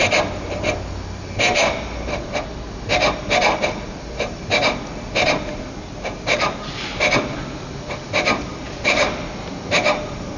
Parazit sounds from steam tubes, Bubeneč
This sound Ive recorded in a machine-hall, further from the steam engine. There was a steam escaping from tubes...